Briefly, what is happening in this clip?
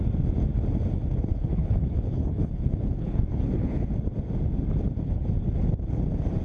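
Steady rush of wind over the microphone of a camera on a moving motorcycle, with the motorcycle's running noise mixed in. It is a loud, even roar, heaviest in the low end, that carries on without a break.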